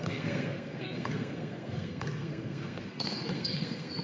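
Basketball dribbled on a hardwood gym floor: a bounce about once a second, coming faster near the end, with short high sneaker squeaks in the last second, over a murmur of voices in the echoing gym.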